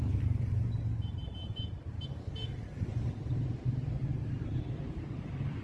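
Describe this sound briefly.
Street traffic: vehicle engines and tyres make a steady low rumble.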